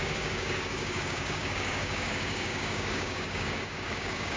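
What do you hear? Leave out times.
Marine diesel generator running steadily under electrical load at 1,500 rpm, a loud, even engine-room drone with a constant low hum.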